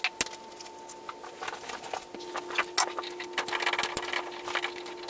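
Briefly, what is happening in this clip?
Scattered clicks and taps of a tape measure, pencil and hand tools being handled on a workbench.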